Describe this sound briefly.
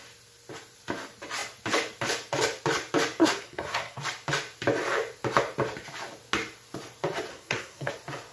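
Kitchen handling sounds around a plastic mixing bowl of akara bean batter.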